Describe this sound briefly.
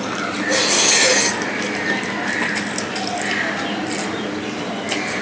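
Fingers squishing and mixing rice with curry on a steel plate, with wet squelching, small clicks and chewing sounds.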